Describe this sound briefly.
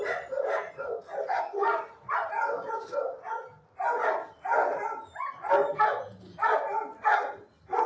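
Many dogs in shelter kennels barking nonstop, their barks overlapping in a dense, unbroken din.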